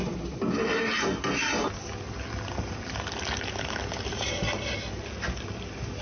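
Steel kitchenware clattering against a cooking pot, with a sharp metallic clang at the start and more clinks over the next two seconds. Then a quieter stretch as milky tea is poured from a saucepan through a metal strainer into a ceramic bowl.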